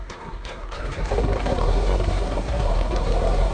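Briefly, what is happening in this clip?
Cessna 310's piston engine turning over on its starter.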